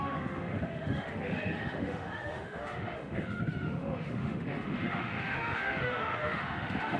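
Several people talking at once near the microphone, overlapping indistinct voices of sideline spectators at an outdoor rugby match, with no single clear voice.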